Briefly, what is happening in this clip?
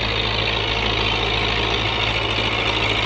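UTB U650 tractor's four-cylinder diesel engine running as it approaches, growing slowly louder.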